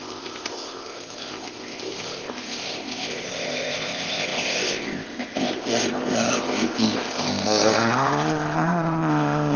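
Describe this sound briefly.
A car driven hard on a snowy field, its engine rising in pitch as it accelerates.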